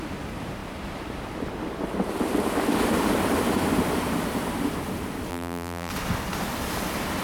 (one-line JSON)
{"title": "達仁溪橋, 南田 Daren Township - Close to the wave", "date": "2018-03-23 11:10:00", "description": "Close to the wave, Rolling stones\nZoom H2n MS+XY", "latitude": "22.26", "longitude": "120.89", "altitude": "5", "timezone": "Asia/Taipei"}